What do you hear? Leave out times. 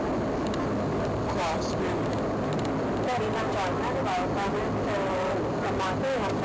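Dash 8-300 turboprop engines droning steadily, heard from inside the cabin, with voices talking over the drone.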